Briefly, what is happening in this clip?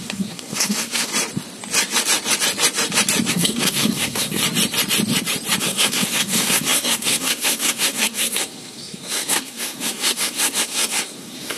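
Hand saw cutting through a waru (sea hibiscus) branch in a steady run of quick back-and-forth strokes.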